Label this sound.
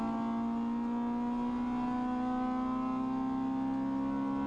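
car engine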